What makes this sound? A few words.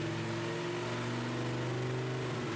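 truck engine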